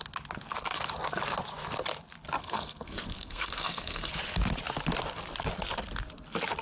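Foam RC plane (Dynam Hawk Sky) being stomped on and broken apart by hand: foam crunching and crackling in irregular snaps, with one heavy thump about halfway through.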